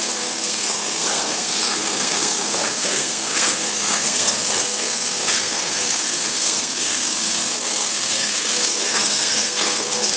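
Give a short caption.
Water jet cutter's high-pressure jet cutting through a metal plate: a steady, high-pitched hiss, with a faint steady hum underneath.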